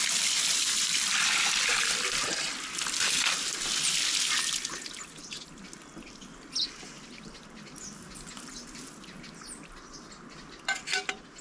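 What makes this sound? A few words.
water hose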